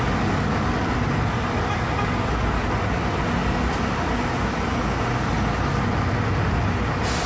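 Steady city street traffic noise. A brighter hiss rises about three and a half seconds in and again near the end.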